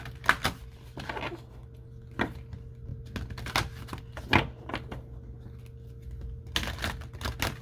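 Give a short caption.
Tarot and oracle cards being handled on a wooden table.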